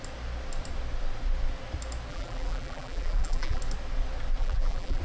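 Computer mouse clicks, a few faint single and double clicks spaced every second or so, over a steady low rumble and faint hum.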